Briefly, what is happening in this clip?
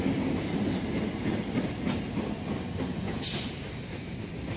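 CN freight train of covered hopper cars and tank cars rolling past at close range: a steady rumble of steel wheels on rail, with the click of wheels over the rail joints.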